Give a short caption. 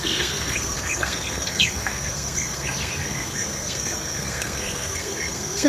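Outdoor ambience: a steady high-pitched insect drone with scattered short bird chirps over it.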